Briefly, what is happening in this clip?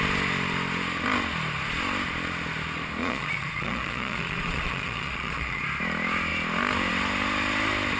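Dirt bike engine heard from the rider's helmet camera, revving up and falling back again and again as the throttle is worked.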